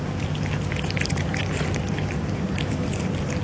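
Two cats, a tortoiseshell and a calico, crunching dry kibble from a plastic tub: a dense, irregular patter of small crisp clicks over a low steady rumble.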